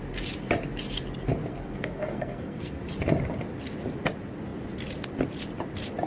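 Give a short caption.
Knife cutting tomatoes, onions and ginger by hand, with the pieces dropping into a stainless-steel mixer-grinder jar: an irregular scatter of faint clicks and taps.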